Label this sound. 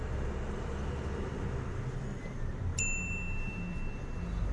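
truck engine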